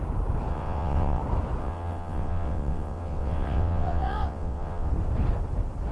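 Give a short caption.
Heavy, steady wind buffeting the microphone of a camera on a moving tandem bicycle as it rides into a headwind.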